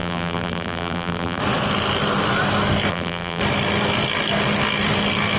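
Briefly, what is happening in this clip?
Steady rush of storm wind, with a low constant hum underneath.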